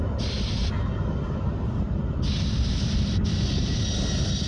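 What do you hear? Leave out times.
Loud, steady jet engine noise from an SF Airlines twin-engine cargo jet on the runway, a deep rumble with hiss above it.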